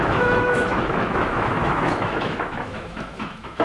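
Audience applauding in a lecture hall, the clapping thinning and dying away over a few seconds, with a single sharp knock near the end.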